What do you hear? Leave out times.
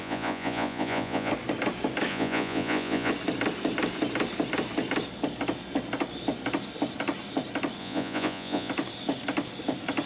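Märklin 4159 live steam engine running free, a steady rhythm of exhaust chuffs and mechanical clatter that slows gradually as its boiler runs out of pressure.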